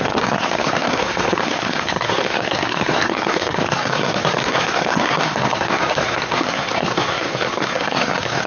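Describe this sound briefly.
Steady rain falling, with many sharp drop taps scattered through it.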